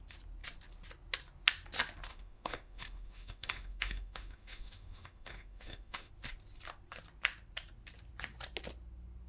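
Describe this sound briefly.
A tarot deck being shuffled by hand.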